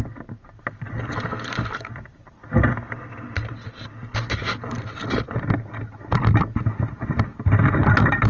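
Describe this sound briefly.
Irregular rustling, knocking and scraping close to the microphone as a landing net is handled among bankside reeds and grass, with water sloshing as the net is worked in the river.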